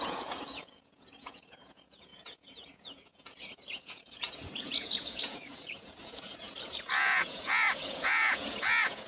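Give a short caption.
House crow cawing.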